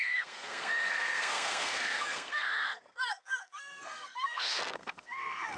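Two girls screaming as a slingshot ride launches them upward, with wind rushing hard over the microphone. About three seconds in the wind drops and their screams break into short repeated cries, with more high screams near the end.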